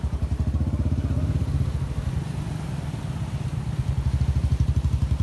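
Motorcycle engine idling with a steady, rapid low pulsing, over an even hiss.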